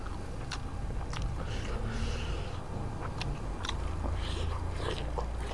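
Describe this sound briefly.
Close-up mouth sounds of someone eating by hand: biting and chewing with many sharp, irregular crunchy clicks and a few softer wet smacks, picked up by a clip-on lapel mic.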